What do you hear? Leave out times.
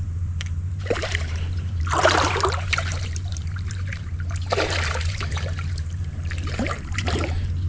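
Water splashing in several short bursts as a hooked smallmouth bass thrashes at the surface while being drawn in, over a steady low rumble.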